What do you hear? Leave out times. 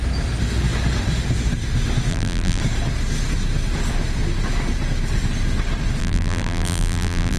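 Freight train of refrigerated boxcars rolling past: a steady rumble of steel wheels on the rails, with a few faint clicks.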